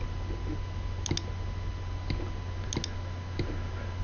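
Computer mouse button clicks: two quick press-and-release double clicks about a second and a half apart, with a few fainter clicks, over a steady low hum.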